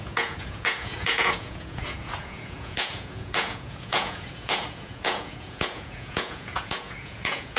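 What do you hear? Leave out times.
Hammer blows on a red-hot leaf-spring steel billhook blade against a steel anvil.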